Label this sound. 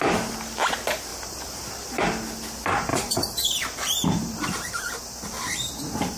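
lug nuts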